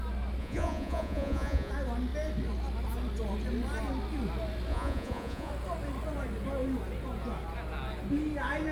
Legislative Yuan, Taipei City - Occupy Taiwan Legislature
Occupy Taiwan Legislature, Walking through the site in protest, Traffic Sound, People and students occupied the Legislature
Binaural recordings